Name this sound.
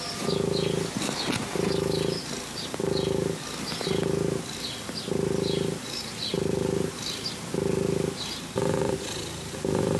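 cat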